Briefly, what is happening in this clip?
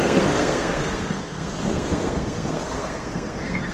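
Surf washing onto the beach, rising and falling in two slow swells, with wind buffeting the microphone.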